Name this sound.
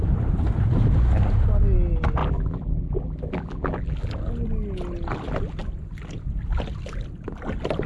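wind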